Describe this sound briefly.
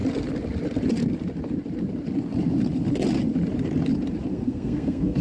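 Dog sled runners sliding over packed, groomed snow: a steady, rough rumbling hiss.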